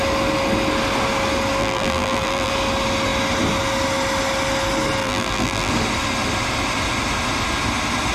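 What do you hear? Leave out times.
Ridgid wet/dry shop vacuum running steadily with a constant whine, its hose sucking dirty water and debris out of a rooftop air conditioner's condensate pan.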